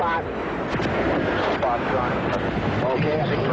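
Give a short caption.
Steady AH-64 Apache helicopter engine and rotor noise heard from the cockpit, with crew voices talking over the radio intercom during a target run.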